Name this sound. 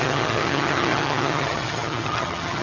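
street ambience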